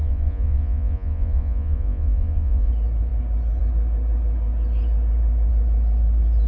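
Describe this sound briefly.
V/Line N class diesel-electric locomotive approaching with a steady low engine drone.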